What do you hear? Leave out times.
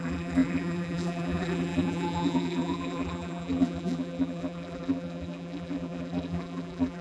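Alstom Citadis 402 tram pulling away from a stop: its traction motors give a rising whine as it speeds up, over a rolling rumble that slowly fades as it leaves.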